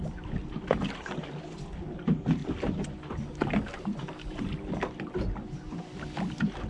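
Fishing boat's engine idling with a steady low hum, under a wash of water and wind noise, with irregular knocks and taps scattered through.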